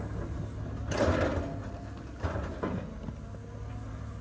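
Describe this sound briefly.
Cat 320 hydraulic excavator's diesel engine running steadily while its bucket digs into rocky soil.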